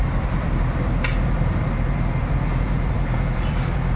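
JCB backhoe loader's diesel engine running steadily while its boom holds a lifted tree. A brief high sound comes about a second in.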